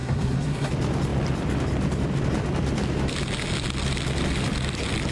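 Light aircraft's engine and propeller running loud and close, a steady low drone under rushing wind noise. A harsher high hiss joins about two and a half seconds in.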